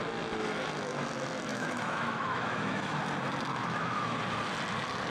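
Several street stock race car engines running hard together, their pitch rising and falling as the cars circle the track.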